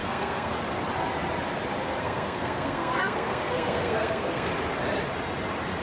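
A toddler's wordless vocalizing: short, sliding, whiny sounds, one rising higher about halfway through, over the steady background noise of a shopping-mall hall.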